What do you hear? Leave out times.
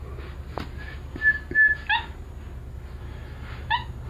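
Tufted capuchin monkey giving short high chirping calls, four in all.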